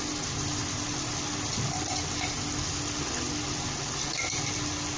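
Mushroom and capsicum masala frying in a pan, sizzling steadily as a spoon stirs it. A few sharp clicks of the spoon against the pan about two seconds in and a louder clatter of them a little past four seconds.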